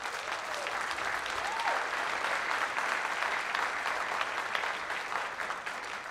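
Large seated audience applauding, many hands clapping together; the applause dies away near the end.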